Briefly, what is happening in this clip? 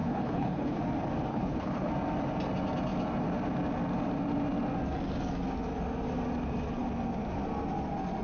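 Solaris Urbino 12 city bus heard from inside the passenger cabin, its 9.2-litre DAF PR183S3 diesel running as the bus drives.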